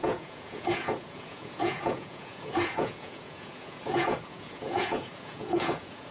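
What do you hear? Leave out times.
Kitchen knife slicing deep-fried tofu (aburaage) on a wooden cutting board.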